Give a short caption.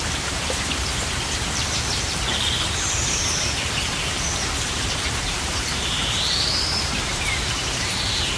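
Steady hiss of water, with birds chirping in short rising and falling calls several times.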